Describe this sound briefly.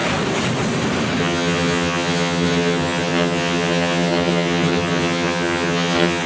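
BNSF covered hopper cars of a freight train rolling past close by: a loud, steady din of steel wheels running on the rails.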